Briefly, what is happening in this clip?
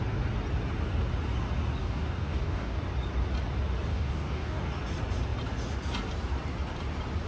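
Steady low rumble of traffic and construction-site machinery.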